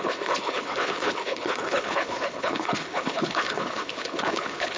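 Hunting dog panting as it trots, with footsteps crunching and clicking on loose stony ground and one sharper knock of stone about four and a half seconds in.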